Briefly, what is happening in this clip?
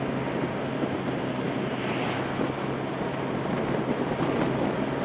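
Wind rushing over the microphone of a moving motorbike, with the bike's engine running steadily as a low hum underneath.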